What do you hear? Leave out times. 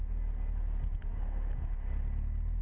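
Audi TT-S turbocharged four-cylinder engine and exhaust under way, with road and wind noise.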